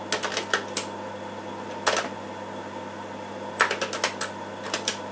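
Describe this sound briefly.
Keystrokes on a TRS-80 Model II keyboard, typed in short bursts with pauses between as a CP/M command is entered.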